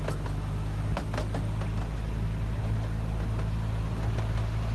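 Miniature amusement park train running along its track: a steady low engine hum, with a few sharp clicks in close pairs near the start as the wheels cross rail joints.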